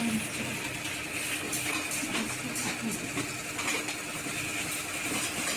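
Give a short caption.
A small handheld electric fan running with a steady faint hum, with a few scattered clicks and knocks.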